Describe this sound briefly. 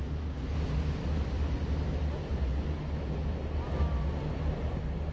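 Steady low engine rumble of a river excursion boat passing close below, with water wash and wind buffeting the microphone.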